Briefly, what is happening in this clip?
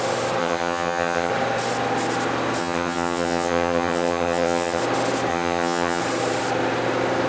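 Compressed-air touch-up spray gun hissing steadily as it sprays paint, over a steady mechanical hum.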